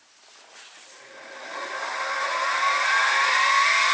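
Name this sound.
milling machine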